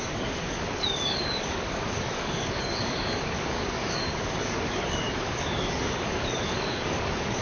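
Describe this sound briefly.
Outdoor nature ambience: insects trill steadily in a high, pulsing buzz while birds give many short, downward-sliding chirps.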